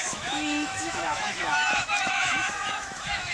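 Overlapping shouts and calls from several players and sideline teammates, some of the calls drawn out.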